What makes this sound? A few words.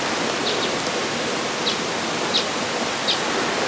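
bird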